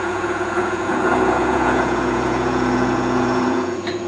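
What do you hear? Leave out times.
Vertical milling machine running.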